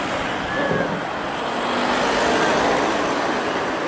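Steady engine and road noise from cars moving off slowly, with a sharp knock right at the start.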